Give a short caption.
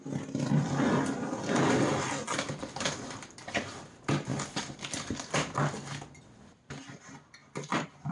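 A utility knife cuts along the packing tape on a cardboard box.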